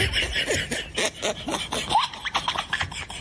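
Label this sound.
laughter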